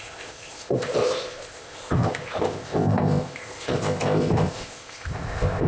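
Buffalo calves jostling in a pen: a series of irregular knocks, bumps and scrapes.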